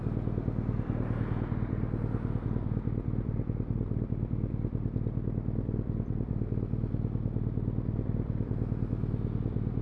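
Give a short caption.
BMW R nineT Urban GS's air/oil-cooled boxer twin idling steadily through its stock muffler.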